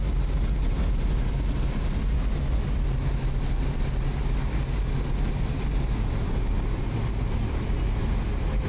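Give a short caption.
Porsche 911 flat-six engine running under way with steady road and tyre noise, heard from inside the cabin.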